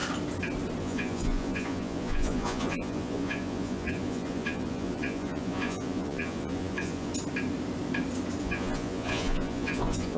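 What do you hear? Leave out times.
Kitchen dishes and utensils clattering as things are handled.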